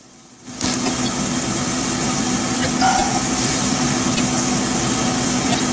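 A steady mechanical hum with background noise that starts suddenly about half a second in, with two sharp clicks near the end.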